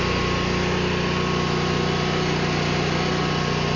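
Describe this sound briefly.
Kohler engine of a Cub Cadet RZT50 zero-turn mower running steadily just after starting, left running so fresh oil reaches the whole engine and the new fuel filter fills.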